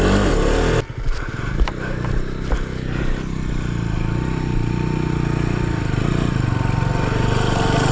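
KTM Duke 250's single-cylinder engine running under load on a rocky off-road climb, with a few sharp knocks about two and three seconds in, as the bike struggles for grip on the rocks.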